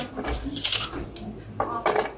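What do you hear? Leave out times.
Small knife cutting through a raw onion held in the hand: a series of short, crisp cuts at an uneven pace.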